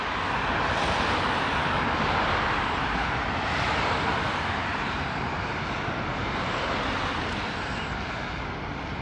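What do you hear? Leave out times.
Steady rushing noise of road traffic and wind on the microphone, heard from a moving bicycle.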